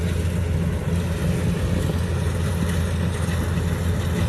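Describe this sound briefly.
Kubota DC-105X combine harvester running steadily under load as it cuts ripe rice. The engine drone grows gradually louder as the machine comes close.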